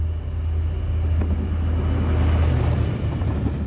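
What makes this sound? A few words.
freight train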